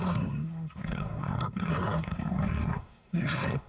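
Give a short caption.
Pigs grunting and squealing, call after call with little pause.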